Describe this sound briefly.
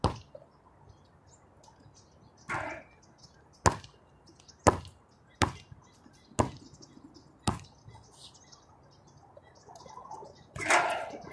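A basketball bouncing on an outdoor hard court.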